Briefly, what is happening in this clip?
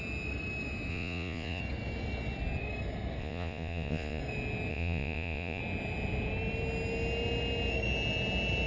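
Radio-controlled ekranoplan model's motors and propellers running with a steady whine.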